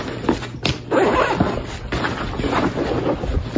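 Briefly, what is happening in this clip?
A zipper on a nylon backpack being worked and the bag's fabric rustling as hands rummage through a compartment, with a few sharp clicks among the irregular scrapes.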